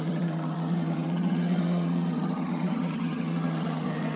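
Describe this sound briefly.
Yamaha GP1800R SVHO jet ski's supercharged four-cylinder engine running at a steady low cruise, one constant hum with no revving.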